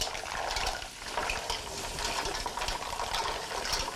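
Mussels in their shells being stirred with a wooden spoon in a stainless steel sauté pan, the shells clicking and knocking against each other and the pan in an irregular patter over the sizzle of butter and oil.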